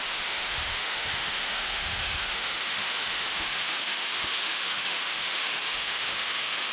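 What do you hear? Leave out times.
Rushing water.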